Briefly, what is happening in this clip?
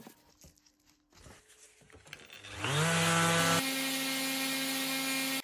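Electric sanders in quick cuts: a belt sander's motor running steadily, a stretch of a few light knocks.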